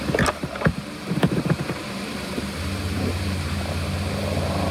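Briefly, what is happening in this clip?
ASUS X543UA laptop's cooling fan running with a steady drone, the noise the owner likens to a jet engine.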